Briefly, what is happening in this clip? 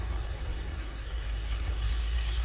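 Go-kart engine running under the driver as the kart laps the track, with the note rising and falling through the corners.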